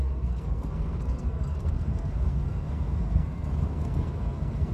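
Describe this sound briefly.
Ferrari sports car's engine and road noise heard from inside the cabin while driving.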